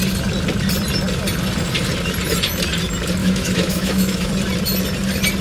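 Building-site noise: a steady low machine hum with scattered, irregular clicks and knocks of tools throughout.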